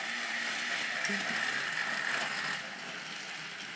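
Battery-powered TrackMaster toy trains running on plastic track: the steady whir of the small motor and gears with the clatter of wheels on the track, dropping somewhat about three seconds in.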